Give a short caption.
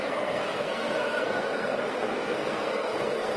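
A steady mechanical running noise with a few faint steady tones and no clear rhythm or break.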